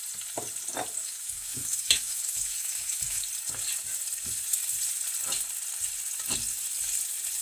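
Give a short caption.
Chopped red onion and garlic sizzling in olive oil in a small frying pan, with a steady hiss. A metal fork stirring them clicks and scrapes against the pan, with a few sharper clicks along the way.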